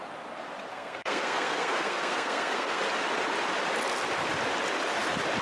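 Steady rush of a stream's running water, which starts suddenly about a second in over a fainter hiss. A few faint thumps come near the end.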